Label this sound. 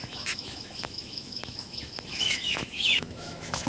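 footsteps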